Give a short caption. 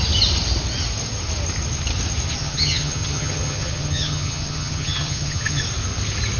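Outdoor ambience: a steady high-pitched insect drone with scattered short high chirps over a low rumble.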